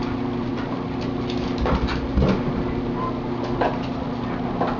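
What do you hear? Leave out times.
A small dog scrabbling after a balloon on hard floors: irregular clicks and knocks from its claws and from the balloon bumping about.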